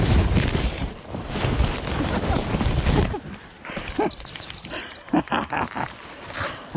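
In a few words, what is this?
sled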